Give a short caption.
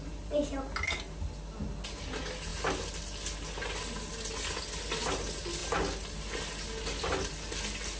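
Chopped vegetables being stirred in a metal baking tray, with a few sharp knocks of a utensil against the tray.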